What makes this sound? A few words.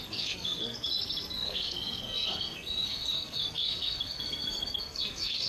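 goldfinch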